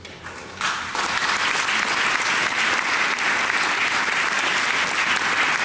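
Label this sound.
applause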